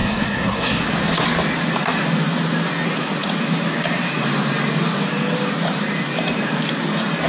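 Sharp clicks and taps of a test light and its clip being handled at a truck's battery, three of them louder, about one, one and a half and three and a half seconds in, over a steady low hum. A low rumble cuts out just after the start.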